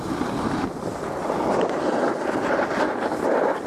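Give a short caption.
Wind rushing over the microphone of a camera carried by a skier going downhill, mixed with skis sliding on packed snow.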